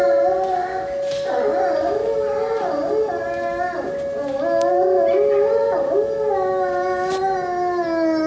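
High-content wolf dog howling in long, wavering notes, over the steady tone of an outdoor warning siren under test.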